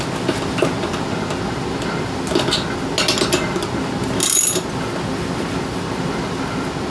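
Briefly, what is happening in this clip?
Socket wrench and ratchet working steel bolts on a motorcycle wheel hub.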